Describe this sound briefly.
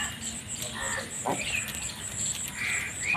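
Flock of domestic geese calling while they graze.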